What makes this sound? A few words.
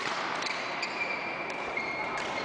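badminton rally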